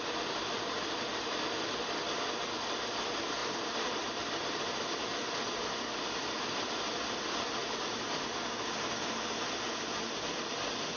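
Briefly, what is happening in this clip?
Steady rush of airflow and drone of the A-10 Thunderbolt II's twin TF34 turbofan engines in flight, heard through a camera mounted on the outside of the jet.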